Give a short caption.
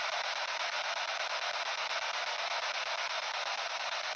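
P-SB7 spirit box sweeping through radio stations, giving a steady hiss of radio static from its small speaker.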